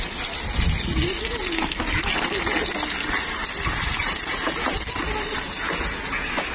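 Pieces of raw meat tipped from a plastic bag into a hot pan of butter, sizzling with a steady hiss and many small crackles, along with the crinkle of the plastic bag.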